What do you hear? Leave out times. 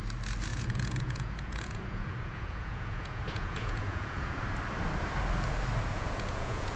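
Wood pellets burning in a homemade paint-can wood gas stove.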